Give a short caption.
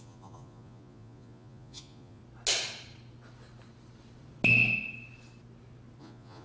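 Scattered sharp clicks and clinks of eating from a can and a snack packet.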